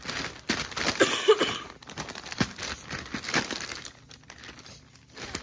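Plastic bag crinkling and rustling in irregular bursts as seasoning is mixed into the flour inside it. It goes quieter for a moment near the end.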